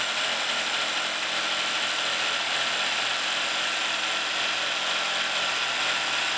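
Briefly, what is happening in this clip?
Two hydraulic rock drills on a twin-boom drill rig hammering into rock to drill 1.8 m holes: a continuous, dense mechanical rattle.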